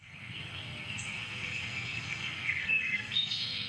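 Birds chirping and singing over a steady background hiss.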